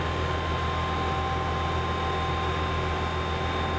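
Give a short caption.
Yanmar Tobiuo 28GZ boat's inboard diesel engine running steadily under way, heard from the helm cabin: a loud, even drone with a steady whine above it.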